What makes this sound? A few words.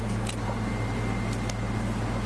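fish scaler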